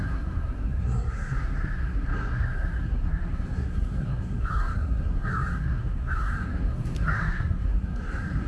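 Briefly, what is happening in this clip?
Birds calling in repeated runs of short calls, with quick, higher rising chirps among them, over a steady low rumble.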